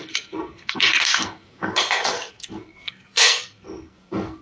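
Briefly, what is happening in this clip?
Thin plastic packaging of a Kinder Joy egg and its toy capsule being handled and peeled, crinkling and crackling in clusters with a few sharp snaps.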